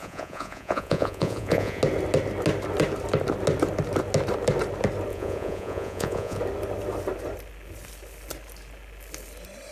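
Slime being worked in a plastic tub: a run of quick sticky clicks and taps, about three a second, that stops about seven and a half seconds in.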